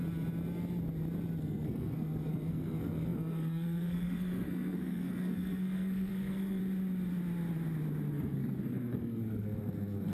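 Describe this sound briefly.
Racing kart engine, heard onboard, running hard round a lap.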